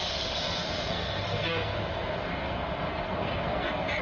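Steady outdoor rumble and hiss from an electric express train approaching along the line, with a brief toot about one and a half seconds in.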